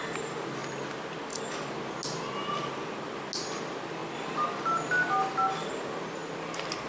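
Smartphone dialer keypad tones: about five short touch-tone beeps in quick succession as digits are tapped on the HTC Wildfire X's phone keypad. A few sharp clicks come before them, in the first half.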